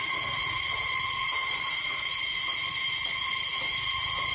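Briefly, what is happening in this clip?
A chorus of cicadas: a loud, steady, high-pitched drone that holds several pitches at once without a break.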